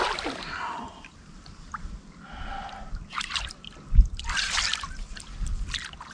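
Water splashing as a hooked bass thrashes at the surface near the kayak, several short splashes, with one sharp low thump about four seconds in.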